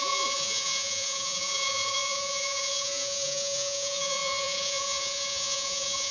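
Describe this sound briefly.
CNC router spindle running at speed while its bit cuts grooves into a wooden board: a steady high whine with a strong hiss over it.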